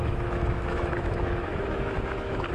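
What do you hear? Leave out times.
Gravel bike rolling along a gravel track: wind buffeting the camera microphone and the tyres crunching and rattling over loose gravel.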